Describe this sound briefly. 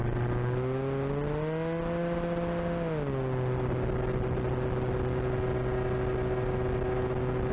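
Electric motor and propeller of an FPV model plane running in flight, a steady droning whine over a rush of noise.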